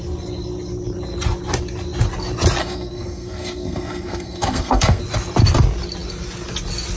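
Puppy paws padding and scuffling on the floor and quilt, uneven soft knocks with a few louder thumps about five to six seconds in.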